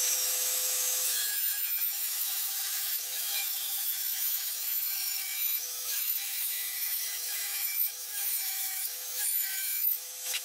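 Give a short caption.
Small benchtop table saw running with a steady motor whine that dips briefly in pitch several times.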